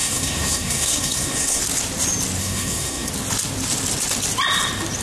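Puppies scrambling over dry leaves and grass, making scattered rustles and scuffs, with one short, high yip from a puppy about four and a half seconds in.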